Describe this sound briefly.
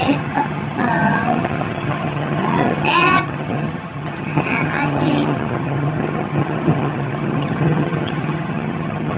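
A young child's high voice exclaiming and babbling at intervals over a steady low hum.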